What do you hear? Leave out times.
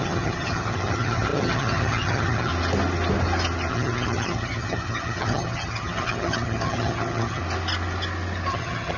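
Bulldozer's diesel engine running steadily under load.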